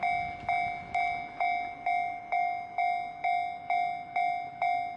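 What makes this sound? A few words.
crossing bell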